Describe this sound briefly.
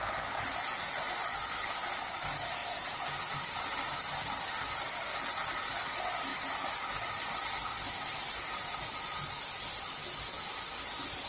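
Paneer cubes shallow-frying in shallow oil in a non-stick kadai on a low flame: a steady, even sizzle as the moisture in the paneer meets the hot oil.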